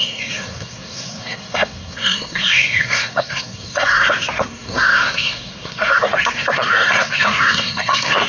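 A small flock of young domestic geese calling: many short, overlapping pitched calls, scattered at first and coming thick and fast from about six seconds in.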